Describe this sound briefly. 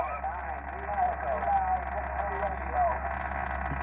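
Single-sideband voice from the Icom IC-7000's speaker on the 20-metre band: distant stations answering a call, their voices thin and narrow over static hiss.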